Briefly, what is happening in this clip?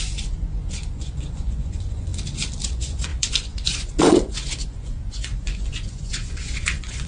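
Scissors snipping through paper, cutting out the paper skirt of a shaman's spirit staff in short, irregular cuts.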